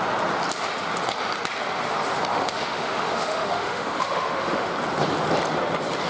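Ice hockey play: a steady wash of skates scraping on the ice, broken by scattered sharp clicks of sticks on the puck.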